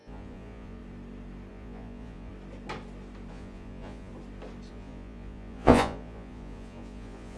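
Steady low room hum, with a faint click about two and a half seconds in and then one loud, sharp bang about five and a half seconds in.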